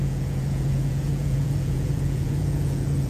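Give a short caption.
Steady low hum.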